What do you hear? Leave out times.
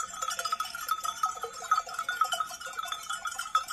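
Many bells worn by a grazing flock of sheep, clinking continuously in an irregular jangle at a few ringing pitches.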